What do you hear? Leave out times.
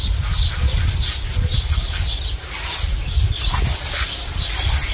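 Paintbrush scrubbing and dabbing lime whitewash into rough, pitted stone in quick short strokes, over a steady low rumble.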